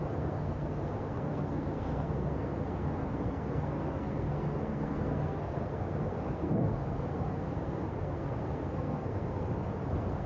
Тропа к Чертову стулу, Респ. Карелия, Россия - The Devils chair tract
The "Devil's chair" tract. You can hear the dogs barking, the forest rustling, the distant hum of the city. Day. Warm winter.